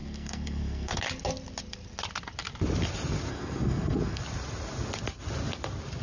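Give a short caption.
Car tyre rolling over and crushing plastic toys.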